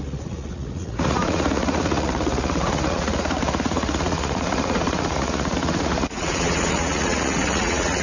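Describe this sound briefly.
Military transport helicopters running on the ground with rotors turning.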